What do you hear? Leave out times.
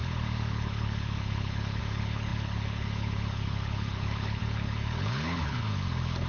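MV Agusta Turismo Veloce Lusso's three-cylinder engine under way, revving up and down through the gears over wind noise.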